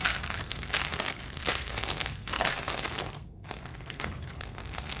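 Small clear plastic bags crinkling as they are handled and opened, with a brief pause a little past halfway.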